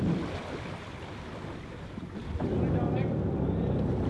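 Wind rumbling on the microphone and water noise aboard a RIB under way. It eases off about a second in and picks up again about two and a half seconds in.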